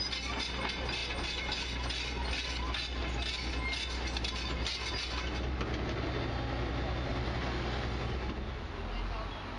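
Hitachi Zaxis 135US crawler excavator running, its diesel engine a steady low hum under a busy metal clanking and rattling that thins out after about six seconds. The sound drops a little in level near the end.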